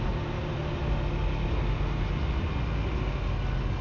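Motorcycle engine running steadily at cruising speed, with a constant rush of wind and road noise.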